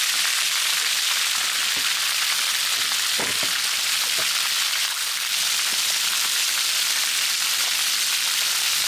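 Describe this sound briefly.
Water gushing out of the opened drain at the foot of a steam engine's boiler and spattering onto wet concrete, a steady loud hiss and splash: the boiler being drained down.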